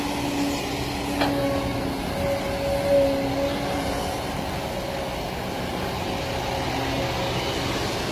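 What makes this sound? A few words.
excavator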